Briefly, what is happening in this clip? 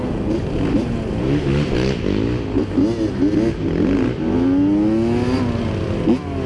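Honda CR85 two-stroke dirt bike engine running hard under acceleration, its pitch rising again and again as it revs up and changes gear.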